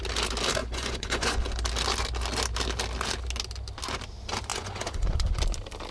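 Plastic bags of soft plastic worms crinkling and rustling as they are rummaged through, over a low steady hum.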